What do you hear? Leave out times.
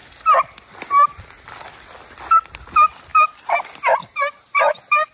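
Beagle baying on a rabbit's trail.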